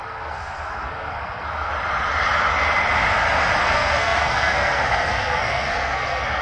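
DB Class 633 Pesa Link diesel multiple unit passing along the line, its engine and its wheels on the rails swelling over the first two or three seconds, then holding and easing slightly.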